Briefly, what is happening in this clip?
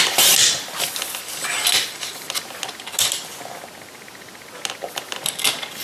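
Sheets of white cardstock being handled and cut on a Fiskars paper trimmer.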